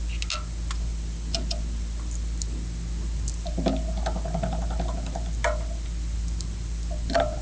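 Precision screwdriver work on a MacBook Pro's logic board: sparse, faint clicks and light taps of the small driver and screws against the aluminium chassis, the sharpest about half a second in. A faint steady tone sounds for about a second and a half a little past the middle and again briefly near the end.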